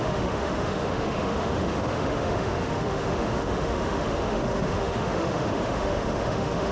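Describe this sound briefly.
Steady rushing of a flowing river along the bank.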